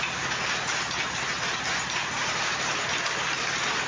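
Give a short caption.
Power looms weaving saree cloth, running continuously. They make a loud, steady mechanical clatter over a low motor hum.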